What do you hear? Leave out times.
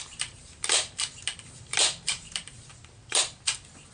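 Crosman 1377 multi-pump pneumatic air pistol being pumped up with its pump lever.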